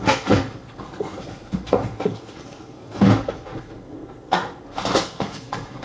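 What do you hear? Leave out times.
Someone rummaging around a desk in search of a marker: scattered knocks, clicks and clatter of objects being shifted.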